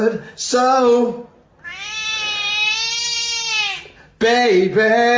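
A man's voice in drawn-out, wavering notes, broken by a cat's single long meow lasting about two seconds that rises then falls in pitch, after which the man's held notes come back.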